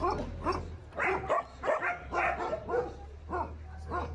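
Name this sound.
puppy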